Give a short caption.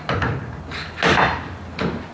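One-handed bar clamps being set and tightened onto aluminium rails on a plywood table.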